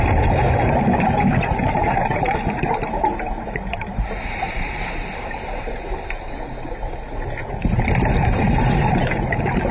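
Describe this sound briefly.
A scuba diver breathing through a regulator underwater.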